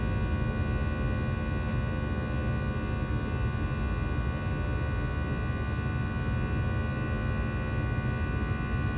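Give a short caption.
Airplane in flight heard from inside the cabin.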